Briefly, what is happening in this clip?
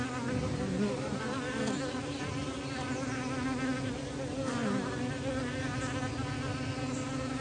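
A honeybee colony buzzing over an opened hive: a steady, wavering hum of many bees, with a few light clicks.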